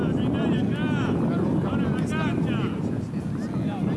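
Steady wind rumble on the camera microphone, with faint voices calling from the field.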